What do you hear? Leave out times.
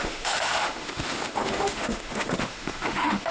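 Camping gear being handled as a folding sub table is opened out on a crate stand: a scattered run of sharp clicks, knocks and light metallic rattles.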